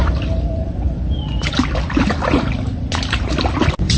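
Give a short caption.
Hands splashing and sloshing in shallow pond water, in irregular bursts of splashes and trickles.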